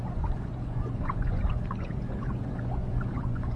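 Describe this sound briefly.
Small lake waves lapping and splashing irregularly against shoreline rocks, over a steady low rumble.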